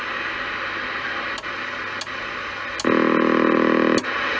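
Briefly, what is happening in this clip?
President Zachary T CB radio's speaker hissing with receiver static while the channel selector is stepped up one channel at a time, a sharp click at each of five steps.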